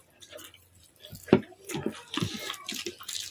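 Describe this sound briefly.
People eating rice and fried fritters with their hands: wet chewing and mouth smacks mixed with short clicks and squishes of fingers working food on plastic plates.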